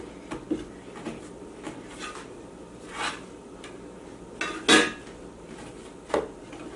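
A few scattered knocks and clinks of kitchen utensils on a work surface, the loudest about four and a half seconds in.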